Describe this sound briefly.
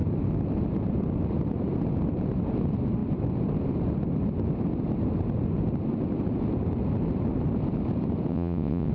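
Loud, steady rushing wind noise from air streaming over the microphone of a camera mounted on a small aircraft in flight, with a faint steady high whine above it.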